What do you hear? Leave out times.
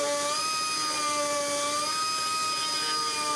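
High-speed die grinder spinning a saw drill bit.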